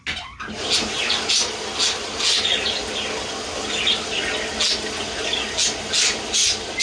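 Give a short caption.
Kitchen tap running into a sink while a plastic jug is filled, with sharp knocks and clatter from handling the jug and dishes. The sound breaks off abruptly several times into near-silent gaps.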